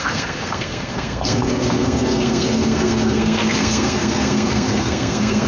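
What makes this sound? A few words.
pouring water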